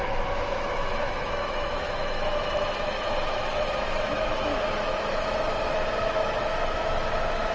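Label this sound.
train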